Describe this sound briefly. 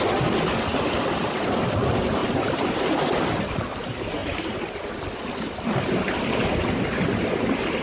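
Sea waves washing and splashing in the foreground, surging louder several times, with wind on the microphone.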